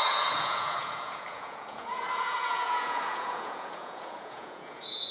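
Spectators cheering and shouting during a volleyball rally in an echoing gym, in two swells: a loud one at the start and a smaller one about two seconds in. A few sharp ball hits and high squeaks come through on top.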